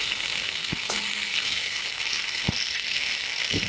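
Fara dumplings sizzling in oil in a kadhai, a steady hiss, with a few sharp clicks of a perforated steel spatula against the pan as they are stirred.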